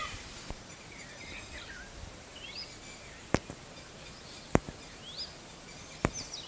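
Indian peafowl (peacock) calling in a quick series of short calls, each rising then falling in pitch, the series ending about half a second in. Faint small-bird chirps and a few sharp clicks follow.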